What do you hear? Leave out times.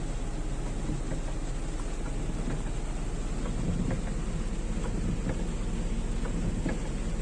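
Rain pattering on a car's roof and windows, heard from inside the cabin, over a steady low rumble from the moving car.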